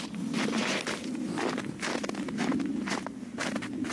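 A runner's footsteps in running shoes on snow, about two footfalls a second.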